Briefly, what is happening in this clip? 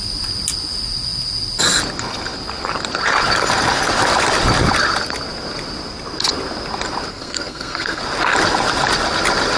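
Handling noise as an angler takes up the rod and sets the hook on a bite.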